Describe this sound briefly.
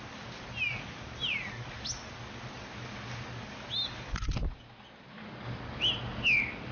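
Green-winged saltator (trinca-ferro) giving short, sharp, down-slurred whistled notes.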